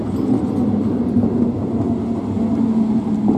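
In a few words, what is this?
train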